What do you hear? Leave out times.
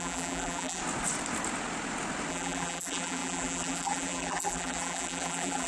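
Eating sounds at a table: scattered light clicks and taps of fingers and food on divided plates as rice and curry are mixed and eaten by hand, over a steady low hum.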